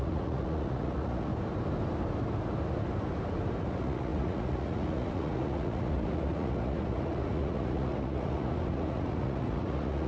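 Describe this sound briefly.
Ocean surf breaking and washing up a sandy beach.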